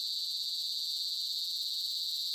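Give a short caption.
Cicada singing.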